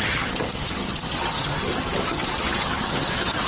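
Hot oil sizzling and crackling in an electric griddle pan as raw chive pockets are laid in one after another.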